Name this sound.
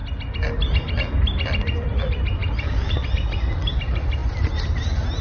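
birds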